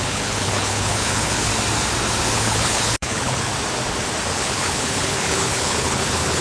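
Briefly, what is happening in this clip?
Steady rushing hiss of heavy rain and tyres on a wet freeway, with a few brief dropouts.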